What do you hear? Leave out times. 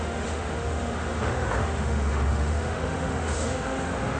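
Caterpillar hydraulic excavator's diesel engine running steadily under load as the machine dumps soil and swings back to dig.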